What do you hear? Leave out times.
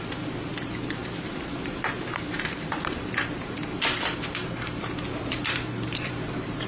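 A kitten nibbling at food from a handheld plastic bowl.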